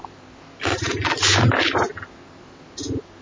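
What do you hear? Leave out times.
Scattered light clicks and taps.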